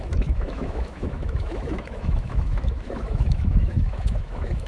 Paddle bridge
paddling under Pontoon bridge, Ireland